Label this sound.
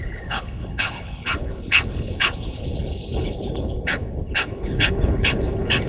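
animal call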